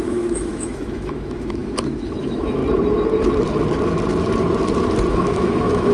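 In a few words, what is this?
vehicle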